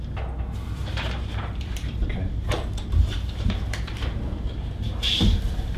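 Papers rustling and being handled at a table, with scattered light taps and clicks and a louder rustle about five seconds in, over a steady low room hum.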